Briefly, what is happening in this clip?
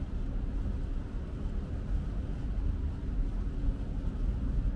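Steady low road noise heard inside a car's cabin while driving on a rain-soaked highway: tyres on wet pavement and the engine.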